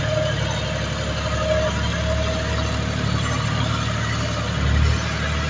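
John Deere loader tractor's diesel engine running steadily at low revs while the tractor drives over loose soil.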